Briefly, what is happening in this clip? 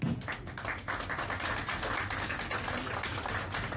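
Audience applauding: many people clapping at once in an even, irregular patter.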